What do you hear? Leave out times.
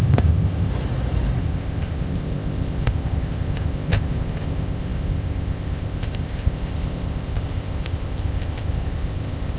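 Steady low rumble of a car driving on a snow-covered road, heard from inside the cabin: engine and tyre noise.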